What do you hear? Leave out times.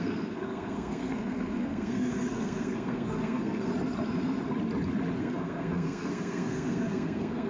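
Bathwater heard from below the surface: a steady, muffled underwater rush, strongest low down, with faint scattered higher ticks.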